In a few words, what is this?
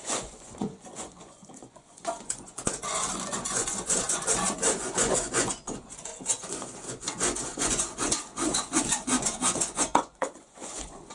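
hand saw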